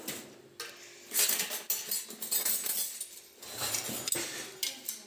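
Cutlery clattering in a kitchen drawer as spoons are rummaged for and picked out, a run of sharp metal clinks and rattles with louder clatters about one and a half seconds in and again near four seconds.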